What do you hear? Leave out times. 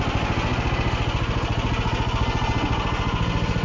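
Engine of an MTZ walk-behind tractor running at a steady, even beat while it pulls a potato planter along the row.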